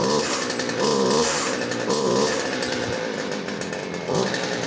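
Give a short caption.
Poulan 2550 Woodmaster two-stroke chainsaw engine running.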